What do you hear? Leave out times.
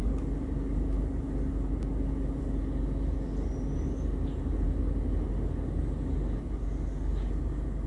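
Rear-loader garbage truck's engine running steadily, a low rumble.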